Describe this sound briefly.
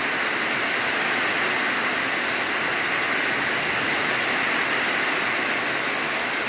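Heavy rain falling in a steady, unbroken downpour.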